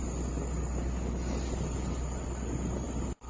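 Fishing boat's engine running steadily under way, with wind on the microphone and water rushing past the hull. The sound cuts out for an instant about three seconds in and resumes.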